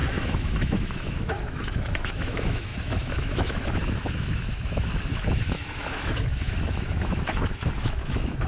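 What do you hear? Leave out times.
Wind buffeting the camera microphone on a mountain bike descending dirt singletrack, a steady rumble of tyres on the trail with many small knocks and rattles from the bike over bumps.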